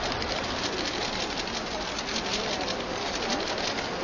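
Busy airport terminal hall: a crowd murmuring, with rapid, irregular clicking running through it.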